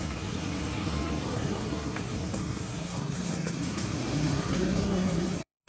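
A motor engine running steadily with a low drone, growing a little louder, then breaking off in a brief silent gap near the end.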